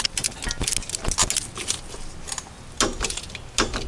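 Torque wrench ratchet clicking in short, uneven strings as a top upper-control-arm bolt is tightened to 32 ft-lb.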